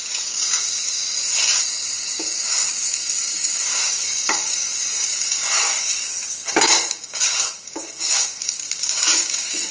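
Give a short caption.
Wheat flatbread sizzling in clarified butter in a metal pan while a flat spatula presses and scrapes it against the pan.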